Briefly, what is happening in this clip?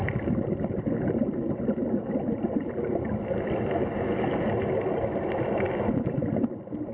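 Muffled underwater noise, a low steady rushing and bubbling of water. Its character changes abruptly a few times.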